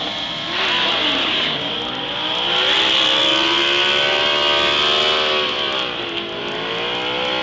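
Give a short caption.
Motorcycle engine revved hard through a rear-tire burnout, its pitch sagging and climbing as the throttle is worked, over the steady screech of the spinning tire.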